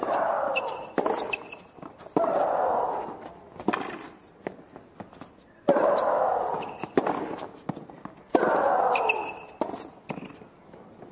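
Maria Sharapova's loud grunts as she strikes the ball, four times, each about a second long and falling in pitch, with sharp racquet hits and ball bounces between them.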